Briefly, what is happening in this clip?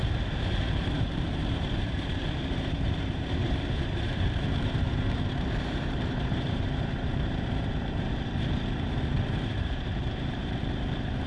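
1991 Yamaha Virago 750's air-cooled V-twin, converted to a single carburettor and running poorly, running steadily while the motorcycle is ridden.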